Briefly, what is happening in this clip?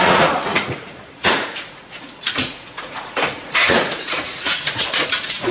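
Stunt performers falling down an escalator: a long clatter of thuds and knocks as bodies tumble against the metal steps.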